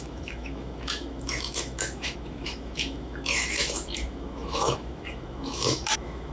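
A person eating: soft chewing with small crunches and mouth clicks, and a short slurp of soup from a spoon about three and a half seconds in.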